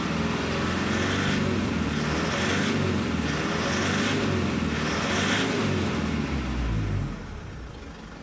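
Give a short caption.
Mitsubishi 4D56 2.5-litre four-cylinder diesel engine held at a fast idle of around 2,000 to 2,500 rpm.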